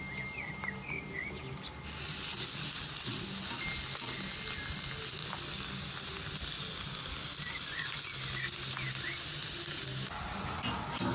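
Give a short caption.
Beef steak sizzling on a grill grate over hot charcoal.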